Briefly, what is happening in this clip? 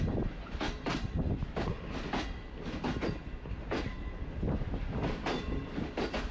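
Green Line Express passenger coach running on the rails.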